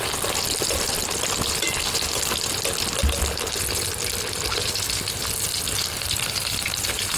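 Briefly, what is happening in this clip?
Pomfret coated in semolina and gram flour deep-frying in hot oil in a kadai, a dense sizzle full of fine crackles.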